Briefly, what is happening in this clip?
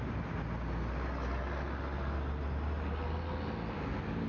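Heavy road traffic passing close by: diesel semi-trucks and cars in a continuous stream. The low engine drone of the lorries rises and falls as each one goes past, over steady tyre noise.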